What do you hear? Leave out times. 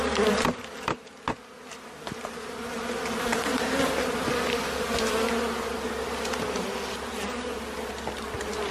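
A swarm of honeybees buzzing around an open hive box of frames, a steady hum. Over it come many sharp knocks and clicks, thickest through the first two-thirds.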